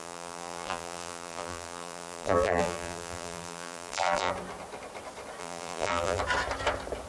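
Metal cookware clanking: a large metal lid and tray knocked together in three pairs of sharp, ringing clanks about two seconds apart, the last pair followed by a brief rattle.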